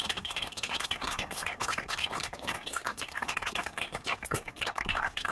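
Small audience applauding: a dense, irregular run of hand claps.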